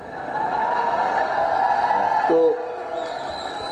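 A hall audience applauding, swelling over the first second and dying away about two and a half seconds in as a man's voice resumes.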